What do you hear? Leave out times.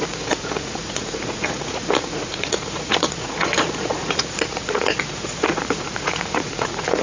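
Close-miked biting and chewing of a soft, sugar-dusted doughnut filled with cream and sweet red bean paste: irregular wet mouth clicks and smacks.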